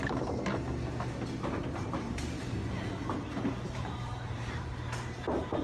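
Bowling alley din: balls rolling on wooden lanes, pins clattering and pinsetter machinery clunking over a steady low hum, with a sharp crash about five and a half seconds in.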